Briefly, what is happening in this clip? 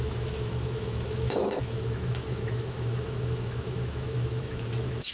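Gas wok burner running with a steady low hum.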